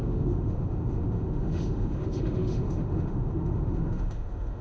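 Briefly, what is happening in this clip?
Steady road and engine rumble heard from inside a car's cabin while driving at expressway speed.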